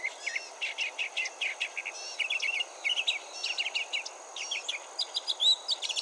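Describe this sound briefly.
Northern mockingbird singing a long, varied string of quick chirps and phrases over a steady background rush.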